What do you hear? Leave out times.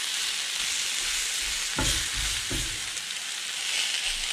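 Steak strips, peppers and melting cheese sizzling on the hot steel of a 22-inch Blackstone flat-top griddle.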